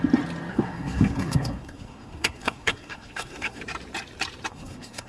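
Water running from a campervan tap into a small steel sink, with a steady hum from the van's small electric water pump; both stop about two seconds in. Scattered light clicks and taps follow.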